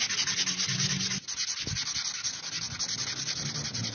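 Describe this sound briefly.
Sandpaper wrapped around a block rubbed back and forth along a steel knife blade made from a bearing: a continuous scratchy sanding sound, with a couple of brief breaks, as the blade is polished.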